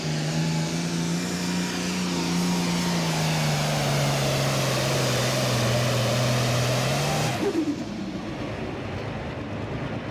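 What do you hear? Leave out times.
Turbocharged diesel International pulling tractors under full power, dragging a weight-transfer sled.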